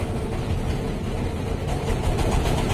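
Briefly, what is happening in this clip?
A motorboat's engine running steadily, with the boat under way on the river.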